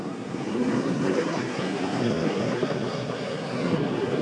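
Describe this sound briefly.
Seoul Subway Line 7 electric train pulling into an elevated station: a steady rumble of wheels on track.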